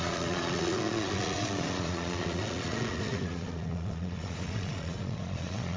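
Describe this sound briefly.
Chevrolet V8 in a Subaru WRX STi revving up and down over and over while skidding, with tyres spinning and squealing on the pad. The engine is not running cleanly, which was later traced to spark scatter from a cracked distributor rotor.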